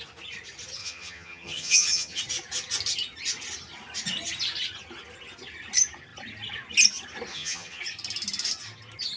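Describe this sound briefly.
Caged lovebirds chirping: a busy chatter of short, high calls, with some sharp, loud chirps standing out now and then.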